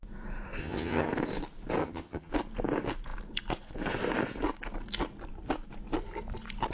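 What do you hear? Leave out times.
Close-miked eating of a spicy, saucy stew: wet chewing and crunching in quick, irregular clicks, with slurps and a metal spoon scraping the plate.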